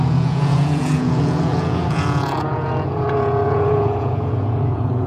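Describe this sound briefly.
A pack of front-wheel-drive race cars with their engines running together on the track, revving up and down as they circle.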